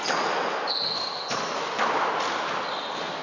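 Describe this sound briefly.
Squash ball being struck and hitting the court walls, with repeated echoing thuds, and rubber-soled shoes squeaking in short high chirps on the wooden court floor.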